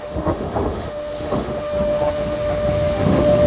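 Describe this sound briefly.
VR Sr1 electric locomotive hauling a freight train, approaching and passing close by, growing steadily louder.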